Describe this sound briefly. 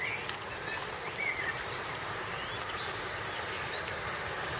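Wild birds calling in short scattered calls, with ducks quacking among them, faint against a steady outdoor background.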